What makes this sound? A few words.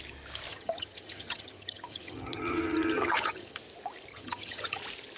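water splashing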